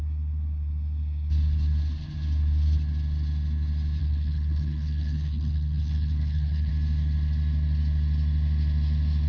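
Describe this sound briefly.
Steady low drone of a vehicle engine running at a constant speed, holding one pitch throughout.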